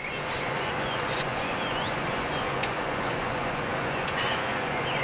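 Steady outdoor ambience: a constant rushing background hum with a few faint bird chirps.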